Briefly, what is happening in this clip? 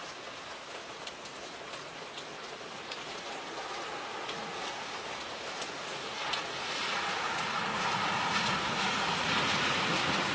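Rain falling steadily during a thunderstorm, with many sharp drop impacts.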